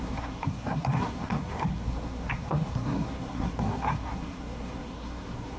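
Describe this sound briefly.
A wooden spoon stirring a watery cookie mixture in a bowl: faint, irregular knocks and scrapes against the bowl.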